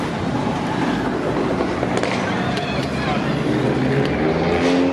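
Road traffic running steadily on a street, with indistinct voices coming in near the end.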